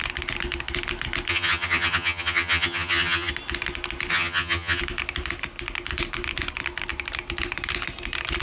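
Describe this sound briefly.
Fast, continuous typing on a QK65 mechanical keyboard fitted with Akko POM Brown tactile switches on a POM plate: a dense run of keystroke clacks.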